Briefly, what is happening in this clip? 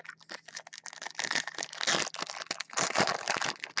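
Foil wrapper of a trading card pack being torn open and crinkled in the hands.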